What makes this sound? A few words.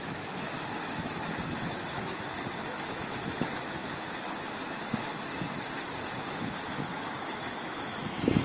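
wind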